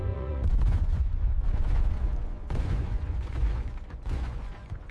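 A heavy boom less than half a second in, then a long crashing rumble of stone masonry collapsing and rubble tumbling down, with fresh surges twice more, dying away near the end.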